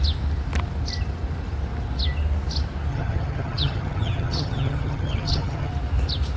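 Small birds chirping: a string of short, high, falling chirps repeated every half second or so, over a steady low rumble. A single sharp click about half a second in.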